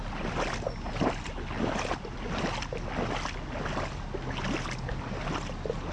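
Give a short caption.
Vehicle running in heavy rain: a steady low engine hum under a constant rush of water noise.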